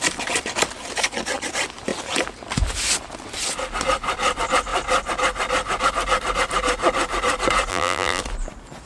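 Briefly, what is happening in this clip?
Knife blade striking and scraping along a wooden pole in sharp, separate strokes as its bark is stripped off.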